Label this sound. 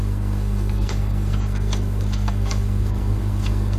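cards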